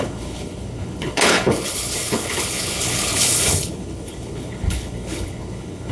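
A sharp knock, then water running from a kitchen tap for about two seconds before it stops abruptly.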